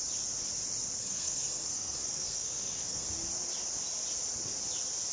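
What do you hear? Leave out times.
A steady, high-pitched chorus of insects shrilling outdoors, with a few faint clicks.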